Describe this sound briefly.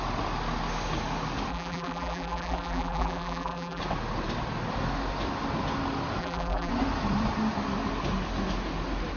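ScotRail Class 170 Turbostar diesel multiple unit moving past, its underfloor diesel engines droning with wheel and rail noise.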